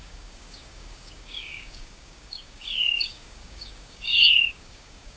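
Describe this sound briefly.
A small bird calling over and over, faintly.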